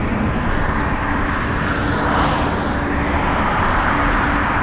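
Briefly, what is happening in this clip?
Lockheed ER-2's single General Electric F118 turbofan running at low taxi power as the jet rolls slowly along the runway: a steady jet rush over a low rumble, swelling and easing several times.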